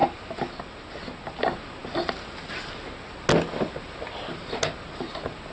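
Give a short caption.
Threaded faceplate being fitted and screwed by hand onto a Spartek wellhead pressure recorder: light scattered clicks and scrapes of the housing and threads.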